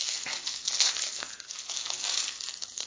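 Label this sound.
gift wrap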